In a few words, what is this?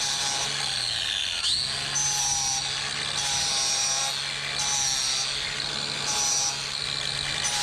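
angle grinder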